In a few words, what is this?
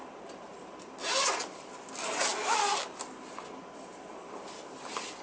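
zipper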